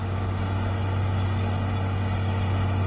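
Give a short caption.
Heavy diesel engine of earthmoving machinery running steadily with a deep, even hum.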